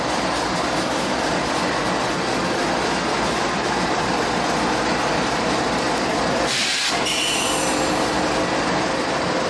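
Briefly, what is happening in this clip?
Canadian Pacific diesel-electric locomotive idling with a steady engine hum.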